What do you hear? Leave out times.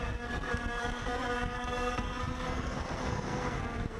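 IAME KA100 100cc two-stroke kart engine at racing speed, its pitch falling as it slows for corners and rising again on the straights, several times over.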